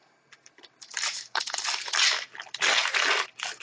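Crinkling of a trading card pack wrapper being torn open and handled, in a run of short crackly bursts from about a second in, loudest near the middle and around three seconds.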